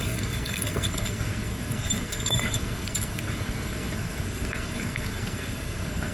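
A cat eating dry kibble from a small ceramic dish: faint licking and mouth sounds with scattered small clicks, and one sharper click about two and a half seconds in. The kibble is swallowed whole rather than crunched, so there is no crunching.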